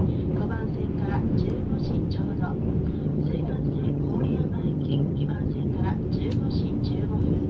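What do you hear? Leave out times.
Interior running noise of a JR East E657 series limited express electric train at speed: a steady low rumble with a constant hum, with faint voices of people talking in the carriage.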